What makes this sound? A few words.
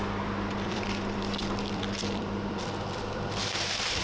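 plastic bag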